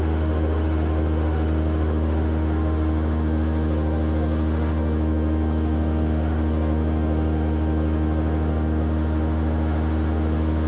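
Caterpillar 3406B diesel engine of a Peterbilt 362 cabover pulling steadily up a mountain grade: a constant low drone holding one pitch, with road and wind noise, heard through a camera mounted on the truck.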